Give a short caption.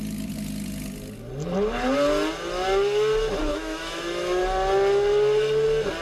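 2014 Porsche 991 GT3's 3.8-litre flat-six through an iPE Innotech race exhaust, very loud.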